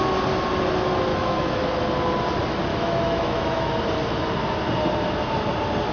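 Meitetsu 3300 series electric train running, its traction motors whining in several tones that fall slowly in pitch as the train slows, over a steady rumble and hiss of wheels on rail.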